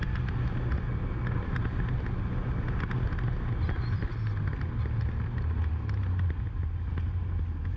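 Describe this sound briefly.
Jet ski engine running at speed, with water spray and wind rushing over the microphone.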